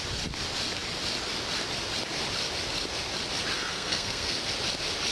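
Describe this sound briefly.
Steady rush of hurricane wind and rain buffeting the microphone. Underneath it is a fast, even rhythm of bow-drill strokes, the spindle being sawed back and forth on the hearth board to raise an ember.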